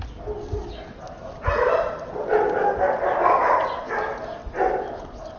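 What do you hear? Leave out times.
A Doberman eating raw chicken and organs from a stainless steel bowl.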